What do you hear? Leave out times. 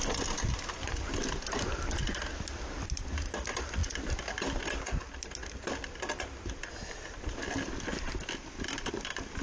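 Giant Talon 3 29er mountain bike riding down a dirt trail and over wooden boardwalk planks: tyres rolling over dirt and leaves with a low rumble, and the bike's chain and parts clattering in many irregular sharp clicks over the bumps.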